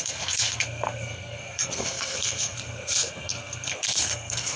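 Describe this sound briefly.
Thin, crinkly origami paper rustling and crackling as hands fold and crease it, in irregular clusters of sharp crinkles.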